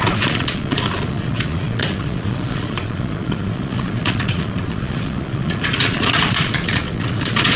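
Paper and plastic packaging being handled: scattered light clicks and crinkles, with two denser bursts of rustling near the end.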